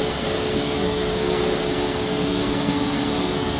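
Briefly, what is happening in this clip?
Steady roar of the Alaknanda River in flash flood, a torrent of muddy water rushing over and through the concrete works, with a faint steady hum under it.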